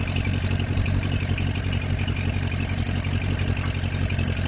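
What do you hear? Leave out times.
Allis-Chalmers C farm tractor's four-cylinder gasoline engine running steadily at idle after a hand-crank start.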